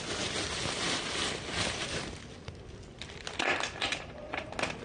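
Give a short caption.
Clear plastic packets crinkling as offerings are handled and arranged on a plate.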